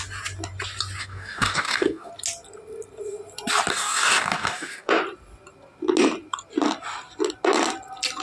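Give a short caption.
Slate pencil being bitten and chewed.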